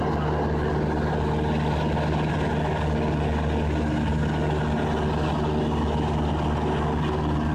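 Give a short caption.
Cessna 172's piston engine and propeller running steadily at cruise, heard loud inside the cabin, with a constant hum under a layer of airflow hiss.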